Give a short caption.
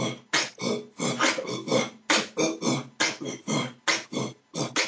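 A man beatboxing.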